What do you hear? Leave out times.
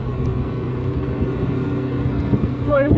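Steady engine and road noise of a moving motorized two-wheeler, heard from the rider's seat, with a low hum throughout.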